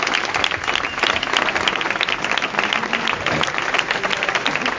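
Crowd applauding, many hands clapping steadily and unevenly.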